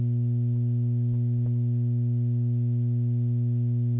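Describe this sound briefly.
Steady electrical hum: a constant low tone with a row of overtones above it, holding unchanged throughout.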